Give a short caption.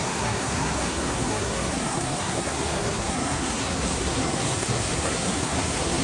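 The Rhine Falls, Europe's most powerful waterfall, heard close up: a huge volume of water pouring over the rocks and crashing into the pool below, a loud, steady rushing that spreads over every pitch.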